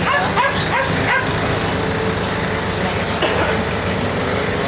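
An animal giving short, high yips: four in quick succession in the first second and a half, and one more about three and a half seconds in.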